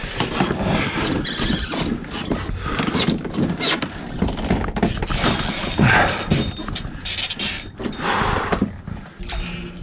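Tsunami Evict 4000 spinning reel's loose drag clicking in uneven spurts as a hooked redfish pulls line, mixed with knocks and scrapes of the plastic kayak and hands against a dock piling.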